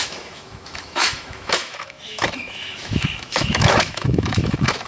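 Nerf dart blasters firing in a series of sharp, irregularly spaced snaps, about seven of them, with some handling and movement noise.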